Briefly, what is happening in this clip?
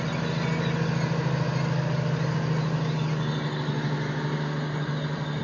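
Tractor diesel engine running steadily under load as it tows a Carrier Turf CRT-425 cultivator across turf.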